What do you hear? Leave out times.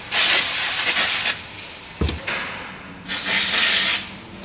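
Aerosol brake cleaner (CRC Brakleen) sprayed in several loud hissing bursts onto an oil pump to flush out silicone debris.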